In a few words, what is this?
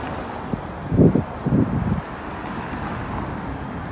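street traffic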